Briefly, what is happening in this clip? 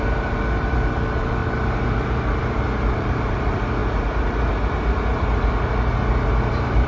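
New York City subway A train standing at the platform, its onboard equipment humming steadily.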